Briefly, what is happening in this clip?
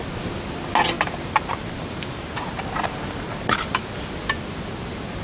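A handful of short, sharp clicks and taps from something being handled by hand.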